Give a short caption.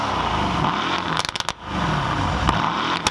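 The twin-turbo V8 of a Brabus-tuned Mercedes-AMG C63 is revved repeatedly through its Brabus exhaust, its revs rising and falling several times.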